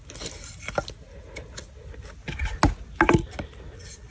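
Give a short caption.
Puukko knife carving a notch into a wooden stick: scattered sharp cuts and scraping strokes as the blade bites into the wood and pares off shavings, with quiet pauses between.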